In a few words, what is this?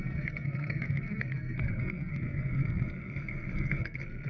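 bicycle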